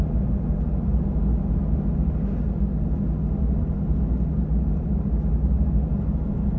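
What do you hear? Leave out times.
Truck driving at a steady speed, heard from inside the cab: an even engine and road rumble with a low, steady hum.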